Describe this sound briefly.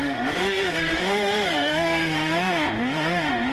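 KTM 150 SX two-stroke single-cylinder motocross bike engine heard close up from on the bike, its pitch rising and falling again and again as the throttle is worked through sand corners and straights.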